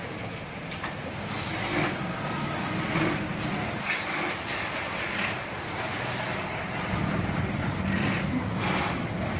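Many industrial sewing machines running at once: a steady motor hum with short, irregular bursts of stitching over it.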